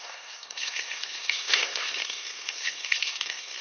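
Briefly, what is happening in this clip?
Water splashing and trickling, coming in louder spells, with a couple of sharp knocks.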